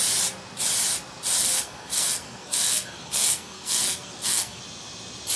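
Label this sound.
spray can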